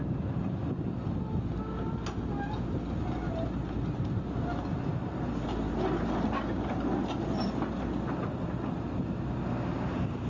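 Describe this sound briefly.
Hyundai 160LC-7A tracked excavator's diesel engine running under hydraulic load as the boom lifts the bucket and thumb.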